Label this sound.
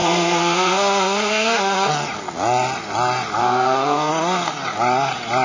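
RC car engine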